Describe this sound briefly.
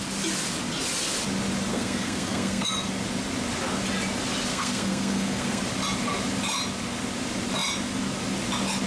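Shallow metal pan of seafood and chicken tteokbokki simmering and steaming.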